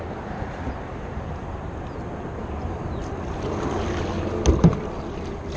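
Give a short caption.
Kayak being paddled: steady swish and splash of paddle strokes in the water, with wind on the microphone.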